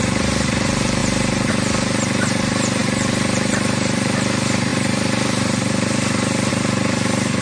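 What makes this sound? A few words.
motor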